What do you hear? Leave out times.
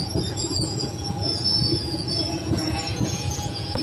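Duronto Express passenger coaches rolling past at speed on jointed track: the wheels clatter with frequent, irregular knocks over the rail joints, under thin high squealing tones from wheel on rail.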